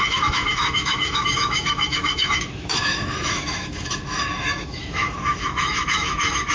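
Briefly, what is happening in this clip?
Wire whisk beating a simmering cream sauce in a skillet.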